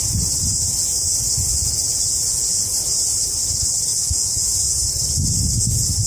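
Steady, high-pitched chorus of crickets. A few soft low noises come just after the start and again about five seconds in.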